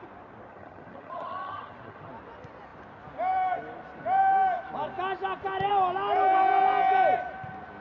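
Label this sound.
shouting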